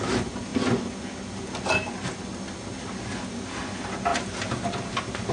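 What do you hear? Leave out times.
Plastic four-pin Molex power connectors and their wires being handled and pushed onto optical drives inside a PC case: quiet, scattered clicks and taps.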